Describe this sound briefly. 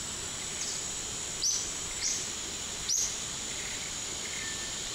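Forest ambience: a steady high-pitched insect drone.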